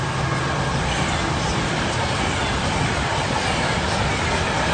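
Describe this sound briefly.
Freight train passing close by at speed.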